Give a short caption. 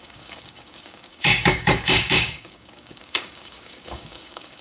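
A metal spoon clinks and scrapes in a baking dish of steaks and gravy, and a pan lid knocks in a few loud clatters.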